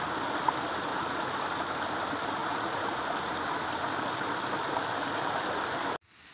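Small waterfall pouring over a mossy rock ledge: a steady rush of water that cuts off suddenly about six seconds in. A man starts talking about a second later.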